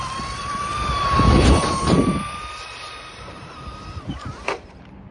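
Electric RC car motor whining at a steady high pitch as the car drives through puddled water, with a louder rushing swell about one to two seconds in. The whine cuts off about three and a half seconds in, and a sharp click follows shortly after.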